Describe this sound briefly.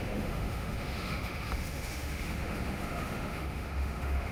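Covered hopper cars of a freight train rolling past close by, a steady low rumble of steel wheels on the rails.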